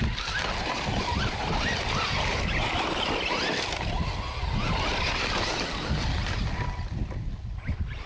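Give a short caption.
Arrma Senton 3S radio-controlled short-course truck driving on sand, its brushless electric motor whining and its tyres churning sand. The sound surges and eases over several runs, with wind rumbling on the microphone.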